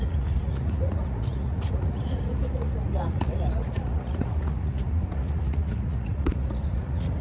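Tennis rally: sharp pops of a tennis ball struck by rackets and bouncing on a hard court, several hits spaced one to three seconds apart, over a steady low rumble.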